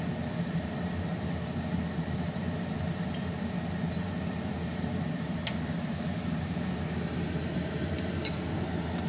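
Steady low kitchen hum with three faint, light clinks spread through it, like a utensil touching a cup or bowl.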